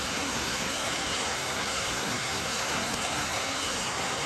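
Steady room noise of a reception hall: an even hiss over a low rumble, with no distinct events.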